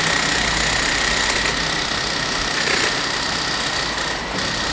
Altstadt-Nord, Köln, Deutschland - Bauarbeiten an der Kölner Oper / Construction work at the Cologne Opera
Zwei Arbeiter stemmen mit Elektromeißeln Klinker von der Fassade, Autos fahren vorbei. / Two workers lift with electric chisels clinker from the facade, cars pass.
Köln, Germany, 22 May 2015